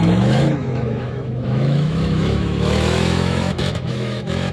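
Off-road 4x4 SUV's engine revving hard as it drives the dirt course, the pitch climbing and dropping several times with throttle changes. A few sharp clicks come near the end.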